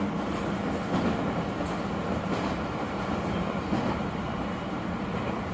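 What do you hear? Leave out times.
Running noise of an electric train heard from inside the passenger car: a steady rumble of wheels on rails.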